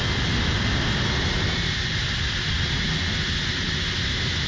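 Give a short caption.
3-inch cinewhoop FPV drone's motors and propellers whining steadily over a constant hiss.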